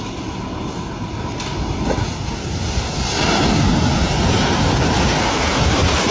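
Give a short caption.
A vehicle ploughing through deep floodwater: a loud rush of surging, splashing water over a low rumble.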